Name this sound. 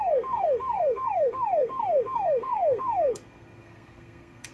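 paging encoder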